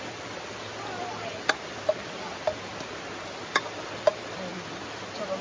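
Metal cookware clacking as cooked rice is scraped and tipped out of a rice-cooker pot into a wok: about half a dozen sharp knocks of the spoon and pot against the pot and wok rim, over a steady rushing background noise.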